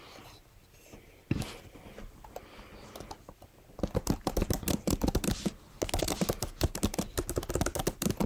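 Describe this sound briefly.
Typing on a computer keyboard.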